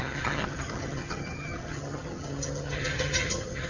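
Street background noise: a steady low rumble with a faint hum, and a few light clicks around the third second.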